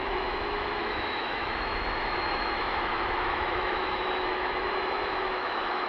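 A Boeing 747-400ER's four jet engines running steadily at low power as the airliner taxis, a rushing noise with a thin, steady high whine over it.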